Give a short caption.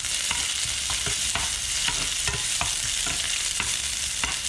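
Sliced garlic, ginger and chillies sizzling in a little hot cooking oil in a frying pan, a steady hiss.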